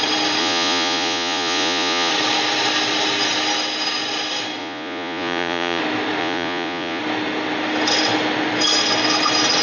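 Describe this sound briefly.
Benchtop band saw running with a steady hum, its blade cutting an aluminium rear spar cap with a rasping hiss.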